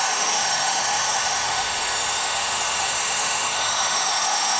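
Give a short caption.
Heat gun blowing steadily onto an aluminium chainsaw crankcase half, its fan and airflow a constant rushing hiss.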